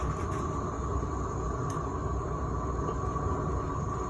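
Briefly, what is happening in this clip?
Gas roofing torch burning steadily against the bottom of a water-filled copper pipe, a continuous low rushing noise as it heats the water to boil steam out of the pipe.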